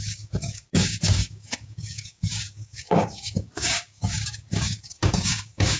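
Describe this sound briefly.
Hands kneading soft yeast bread dough on a floured wooden tabletop.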